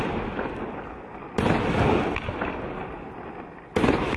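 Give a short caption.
Benwell Midnight Storm 19-shot firework cake firing.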